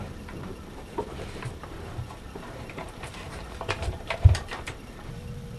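Handling noise from hands working with wiring and gear at a boat's switch panel: scattered light clicks and taps, with a couple of louder knocks about four to four and a half seconds in.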